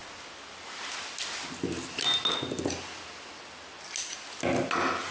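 Metal scissors and small hand tools clinking and knocking on a tabletop: a run of sharp clinks with a brief ringing note about two seconds in, then two louder knocks near the end.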